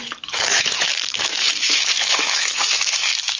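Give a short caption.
Wooden spoon stirring and mixing rice bibimbap with radish salad, kimchi and tuna in a stainless steel bowl: a steady, dense run of quick scrapes and clicks against the metal bowl.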